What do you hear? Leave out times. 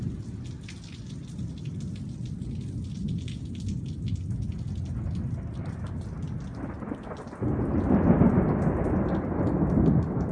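Thunder rumbling on and off.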